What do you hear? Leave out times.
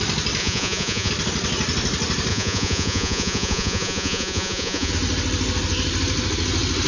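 An engine or motor running steadily, its speed unchanging throughout.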